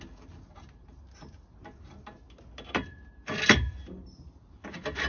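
Scattered knocks and clinks of hand tools and concrete blocks as a bricklayer works at a block wall, with two sharp hits about two and a half and three and a half seconds in, the first ringing briefly.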